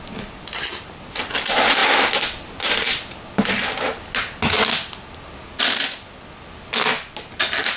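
Loose plastic Lego bricks clattering and rattling against each other as a hand rummages through a pile of them, in a series of short bursts starting about half a second in.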